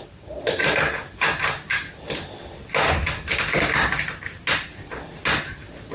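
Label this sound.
screwdriver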